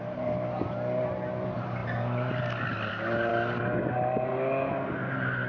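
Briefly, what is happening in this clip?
Volkswagen Scirocco autocross car's engine revving hard, its pitch repeatedly climbing and dropping as it is driven through a cone course, with tires squealing through the turns.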